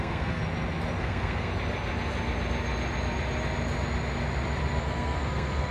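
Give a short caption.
A train's locomotive running with a steady low hum.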